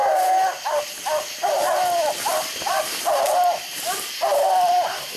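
Coonhounds barking treed on a raccoon: a steady run of short chop barks mixed with longer drawn-out bawls, about two or three a second.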